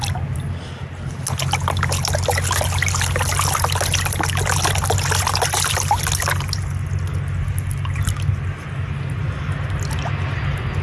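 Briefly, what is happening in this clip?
Water sloshing and splashing in a green plastic gold pan as it is swirled and dipped in shallow water, with muddy water and sediment pouring off its rim, in two long spells of splashing. This is the washing stage of gold panning, with the lighter top layer of gravel washed out of the pan.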